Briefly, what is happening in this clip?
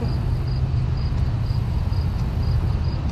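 Crickets chirping in a steady, even rhythm over a low steady rumble.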